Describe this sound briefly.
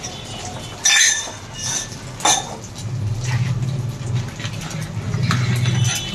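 Kitchen clatter at the stove.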